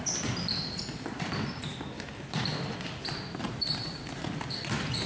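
Basketball players' sneakers squeaking on a hardwood gym floor again and again, with a basketball bouncing and a low murmur of voices underneath.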